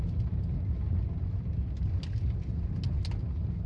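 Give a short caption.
Road noise heard inside a moving car's cabin: a steady low rumble of engine and tyres on a rough rural road.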